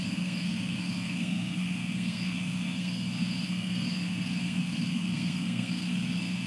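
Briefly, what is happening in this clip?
Crickets chirping at night.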